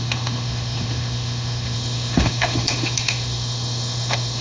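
Scattered light metallic clicks and taps of wrenches working the threaded pulley installer tool that presses the power steering pulley onto the pump shaft, over a steady low hum.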